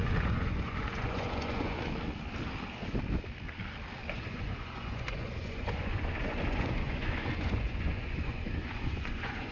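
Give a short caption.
Mountain bike descending a loose dirt and gravel trail: tyres crunching over stones and the bike rattling with many small knocks over the bumps, with wind buffeting the helmet-mounted microphone.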